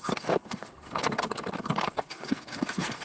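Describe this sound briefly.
Metalworking sounds around a Warco WM180 hobby metal lathe.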